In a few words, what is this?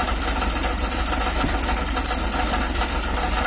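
cow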